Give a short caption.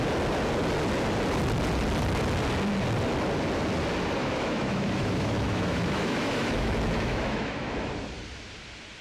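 RS-25 liquid-hydrogen/liquid-oxygen rocket engine firing during a ground test: a loud, steady roar.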